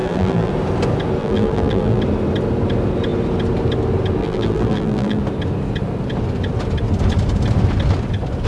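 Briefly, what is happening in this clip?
Motorhome cabin on the move: steady engine drone and road rumble from tyres on a wet road.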